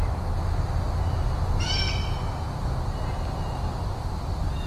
Maverick Concert Hall, Woodstock, NY, USA - Four minutes and thirty three seconds
A fall morning at the venue where John Cage's composition 4'33" was premiered on August 29 1952, performed by David Tudor. The concert hall was not open but I was interested to see what a minimal structure it is - bare boards with wide gaps between, no insulation for cold. Listening inside the Hall would be almost like being outside. It is also very beautiful in its simplicity.